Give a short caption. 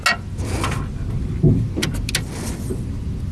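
Scattered small clicks, knocks and rubbing as hands and tools work a new rear shock absorber and its mounting bolt into place under a pickup truck.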